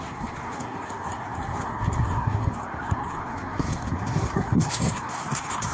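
A large dog's paws splashing through shallow water and then clattering on loose pebbles, the irregular steps growing louder as it comes closer.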